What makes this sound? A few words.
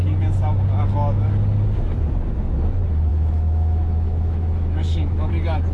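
car engine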